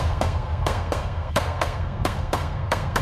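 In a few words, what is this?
pistol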